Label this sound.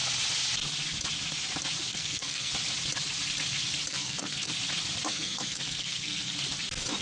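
frying food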